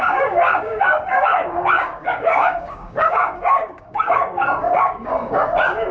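Shelter dogs barking without a break, several barks a second, with a short lull about three and a half seconds in.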